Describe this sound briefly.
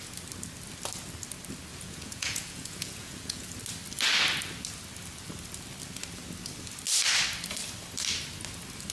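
Wood logs burning in an open fireplace.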